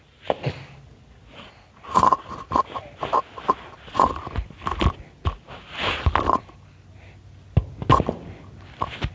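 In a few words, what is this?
henna cone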